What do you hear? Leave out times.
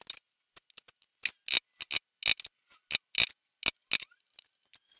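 Hand chisel cutting hinge mortises into a wooden lid.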